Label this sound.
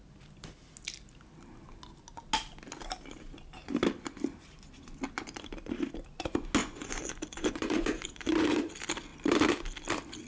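ice chewing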